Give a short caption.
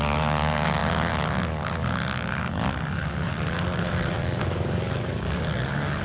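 Racing quad (ATV) engines revving hard as the quads ride past, the pitch rising and falling with each pass.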